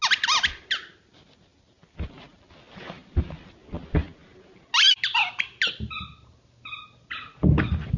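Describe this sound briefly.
Dogs at play.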